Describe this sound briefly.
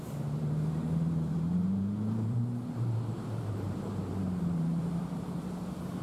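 Steady traffic and engine noise.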